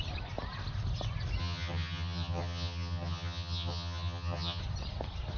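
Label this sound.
birds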